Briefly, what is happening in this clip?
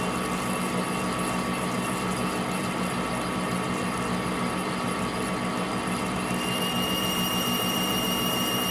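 Metal lathe running steadily, boring a land inside a bullet-mold cavity, its drive giving a steady hum and whine.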